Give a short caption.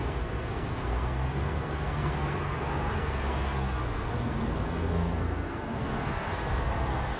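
City street traffic with a steady low rumble of wind on the microphone and cars passing.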